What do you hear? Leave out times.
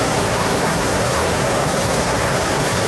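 Mountain stream pouring over a three-tier stepped concrete weir: a steady rush of falling water.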